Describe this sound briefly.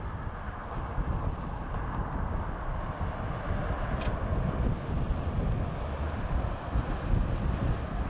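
Wind buffeting the microphone, an uneven low rumble throughout.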